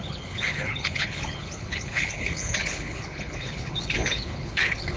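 Birds chirping in short, scattered calls, over a steady low background rumble.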